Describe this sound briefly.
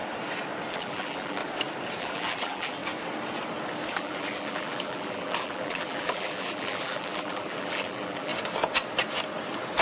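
Irregular plastic clicks and knocks as an infrared touch-overlay frame is handled and pressed into place around a monitor's bezel.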